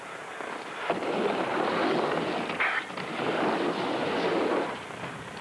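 Skateboard wheels rolling on a ramp, the rumble swelling and fading twice, with a sharp clack a little over half a second in and another near the end.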